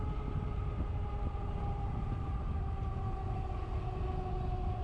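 A bicycle rolling at speed, with heavy wind rush on the microphone and a steady whine that slowly drops in pitch as the bike eases off.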